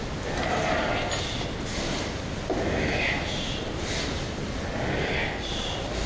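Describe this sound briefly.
A group practising bokken (wooden sword) swings together.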